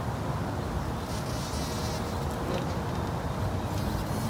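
Bumblebee buzzing as it vibrates tomato flowers to shake loose their pollen (buzz pollination), over a steady low rumble.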